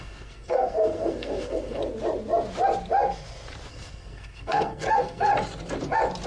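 A dog barking in two runs of quick barks, about three a second, with a pause of about a second and a half between them.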